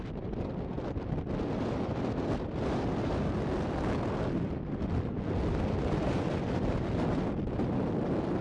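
Strong wind buffeting the camera microphone: a loud, steady rumbling noise.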